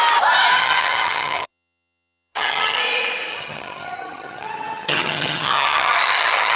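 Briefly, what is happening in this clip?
Indoor volleyball rally in a large echoing hall: the ball is struck with sharp smacks, players' shoes squeak on the court, and players and spectators call out.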